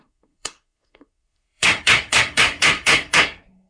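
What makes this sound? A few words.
hammer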